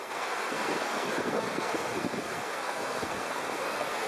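Wien River in flood, its swollen brown water rushing and churning past in a steady, loud rush that steps up in level about half a second in.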